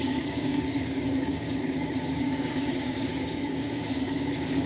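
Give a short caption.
Handheld shower sprayer running steadily, water spraying over a wet chicken and splashing into a bathtub.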